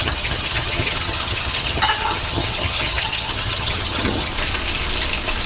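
Food frying in hot oil: a steady sizzle with fine crackling, and a single metallic clink of a utensil about two seconds in.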